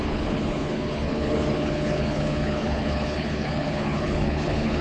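A steady low motor hum, like an engine running, with a low thump at the very start.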